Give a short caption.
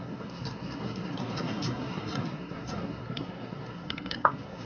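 Cabin of a Shinkansen standing at a station.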